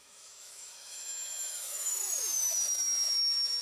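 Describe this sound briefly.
A radio-controlled electric ducted-fan L-39 model jet makes a low flyby.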